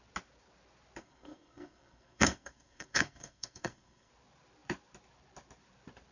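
Mostly quiet handling noise: a scattering of short, faint clicks and light metallic clinks as fishing line is twisted by hand and the metal spoon lure and its treble hook jiggle on it. The clicks come thickest around the middle.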